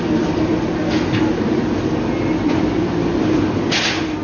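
Amusement arcade din: a steady hum and rumble from many games machines running together. There is a sharp click about two and a half seconds in and a short hiss about four seconds in.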